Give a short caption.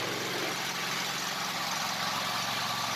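Seco Starjet P4 lawn tractor engine running steadily at idle.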